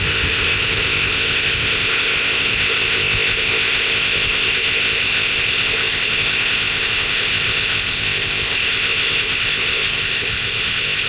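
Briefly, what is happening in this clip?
Steady wind and road noise from a car driving at speed, picked up by a camera mounted outside on the car's roof.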